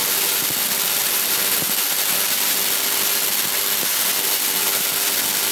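Large Tesla coil firing, its lightning arcs striking a metal cage with a loud, continuous buzzing crackle.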